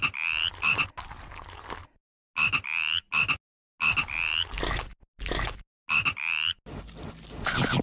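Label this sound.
frog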